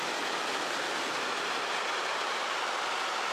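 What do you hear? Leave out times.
Freight train of tank wagons running through a station at speed.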